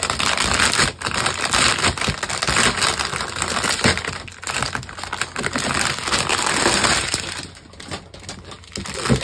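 Clear plastic wrapping crinkling and crackling as a bundle of diamond painting drill bags is handled and unwrapped; the crinkling thins out and stops near the end.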